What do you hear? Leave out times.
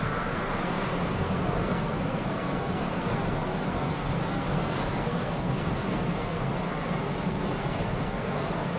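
Steady road noise inside a moving car.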